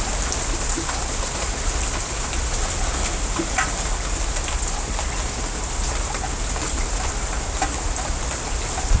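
Steady rain falling: an even, quiet hiss with scattered faint drip ticks and one sharper tick about three and a half seconds in.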